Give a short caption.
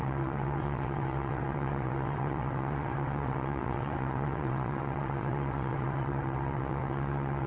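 Steady cabin drone of a Boeing 737 MAX 8 in flight, heard from a seat beside the wing: CFM LEAP-1B turbofan engines and rushing airflow, with a strong low hum under an even roar.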